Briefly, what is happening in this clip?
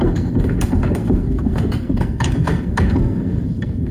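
Irregular metal clinks, clanks and crunches as brass radiator end tanks are crushed and folded in a steel bench vise, with a few sharper, louder clanks among them, over a steady low hum.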